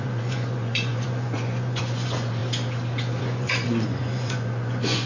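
Metal forks clicking and scraping against ceramic plates while people eat, a few scattered light clinks over a steady low hum.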